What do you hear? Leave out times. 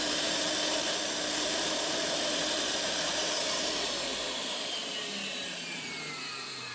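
Wet tile saw's motor and diamond blade running with a steady whine and hiss while a resin dressing stone is pushed into the spinning blade to strip the buildup off the diamond edge.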